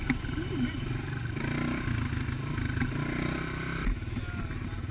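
Dirt bike engine running steadily at trail speed, heard from on board the bike, with the rattle of the bike over a rough trail and a few sharp knocks.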